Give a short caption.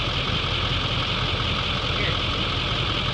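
A pickup truck's engine idling steadily, a low even hum, with a steady high-pitched hiss over it.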